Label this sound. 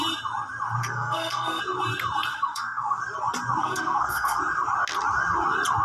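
siren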